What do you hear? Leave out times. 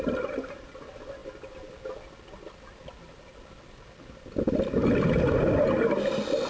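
Scuba regulator exhaust heard underwater.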